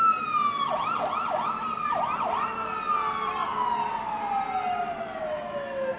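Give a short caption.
Emergency vehicle sirens wailing.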